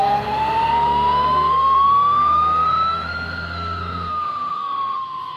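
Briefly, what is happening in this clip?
Warning signals of a Jelcz 315 fire engine leaving on an emergency call.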